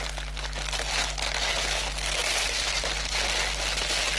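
Wrapping being rummaged through and crinkled while items are taken out of a package, a continuous crackly rustle with a sharp click near the end.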